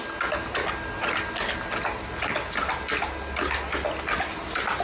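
Newfoundland dog lapping water from a metal bowl: a steady run of wet laps, about three a second.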